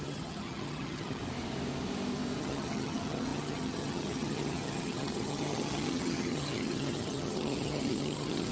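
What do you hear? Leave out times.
A field of quarter midget race cars running together, their small single-cylinder Briggs & Stratton Animal engines making a steady drone. The engine tones shift and swell as cars go by.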